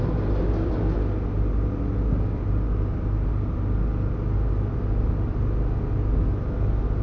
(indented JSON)
{
  "title": "berlin: friedelstraße - the city, the country & me: sewer works",
  "date": "2014-01-27 10:18:00",
  "description": "drone of sewer works site\nthe city, the country & me january 27, 2014",
  "latitude": "52.49",
  "longitude": "13.43",
  "altitude": "46",
  "timezone": "Europe/Berlin"
}